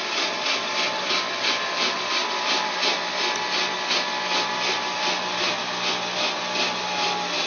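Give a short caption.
Fog machine switched on by its wireless remote with a click, its pump running and pushing out fog with a rhythmically pulsing hiss.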